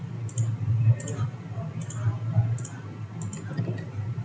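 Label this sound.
computer mouse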